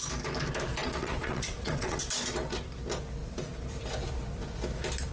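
Cordless drill-driver backing out the screws that hold an LED driver board to a TV's sheet-metal back panel. Short runs of the small motor come with many clicks and rattles of the bit and loosened screws, busiest in the first half.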